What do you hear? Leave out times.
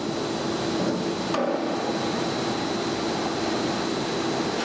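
Metalworking press running steadily while its ram works a steel coupler sleeve.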